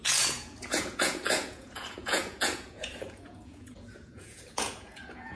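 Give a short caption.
Loud wet slurps and sucks as cooked snails in curry are sucked out of their shells, coming in quick runs of several slurps with pauses between.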